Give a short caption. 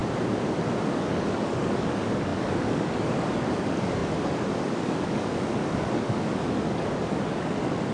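Steady, even rushing noise that does not change throughout, with no distinct events.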